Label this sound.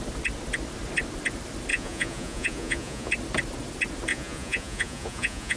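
ticking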